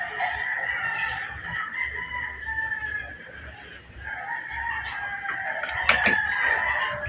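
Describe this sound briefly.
Birds calling steadily in the background.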